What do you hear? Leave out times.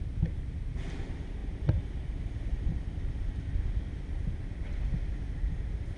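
Wind buffeting the camera microphone as a steady low rumble, with a few sharp knocks.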